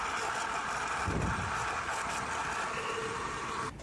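Electric juicer-blender motor running steadily as it whips a thick milk-and-cream ice cream mixture. It cuts off suddenly near the end, since it is run in short bursts. A brief low thump about a second in.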